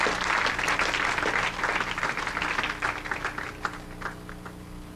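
Congregation applauding, the clapping thinning out and dying away about four and a half seconds in.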